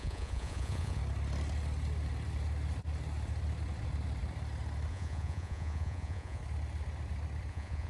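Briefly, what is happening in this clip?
Ford farm tractor's engine running steadily as it pulls a row-crop planter through a tilled field.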